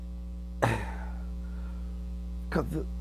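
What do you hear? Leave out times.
Steady electrical mains hum from the sound system or recording chain.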